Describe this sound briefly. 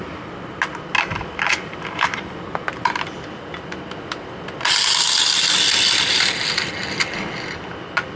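Scattered plastic clicks and light knocks from a homemade Kamen Rider-style transformation toy being handled, its cover opened and its keypad buttons pressed.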